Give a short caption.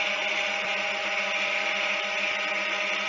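Chimera 7 long-range FPV quadcopter's motors and propellers running in a steady climb: a constant hum and whine of several held tones over a hiss.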